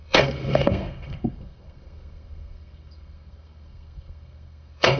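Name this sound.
rifle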